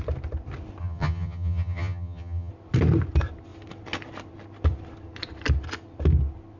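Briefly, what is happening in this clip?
Irregular clicks, rattles and knocks of a Makita BHP451 cordless drill's plastic housing and internal parts being pulled apart by hand and set down on a bench.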